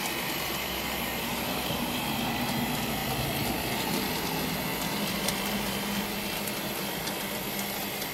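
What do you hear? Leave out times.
N gauge model Class 37 locomotive running along the track: a steady whirr from its small electric motor and wheels on the rails, with a few faint ticks.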